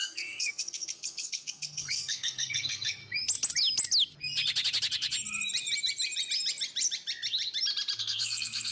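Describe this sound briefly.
Songbirds singing in a dense, almost unbroken stream of rapid chirps, trills and whistles, several songs overlapping. This is a compiled masteran recording, the kind played to caged songbirds so they learn new phrases.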